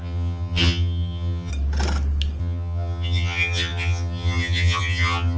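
Water dripping and splashing into a bowl as a wet facial sponge is dipped and squeezed out by hand, with one sharp click about half a second in, over a steady low hum.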